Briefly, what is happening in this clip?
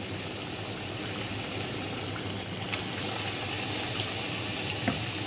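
Besan-battered potato rolls deep-frying in hot oil: a steady sizzling, bubbling hiss.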